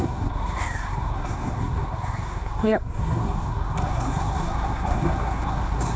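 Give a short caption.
Single-cylinder adventure motorcycle engine running at low revs down a rough dirt descent, with wind noise over the microphone.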